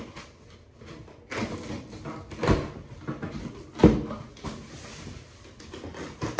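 Cardboard shipping box being handled and opened: rustling, then three sharp knocks and thumps, the loudest about four seconds in.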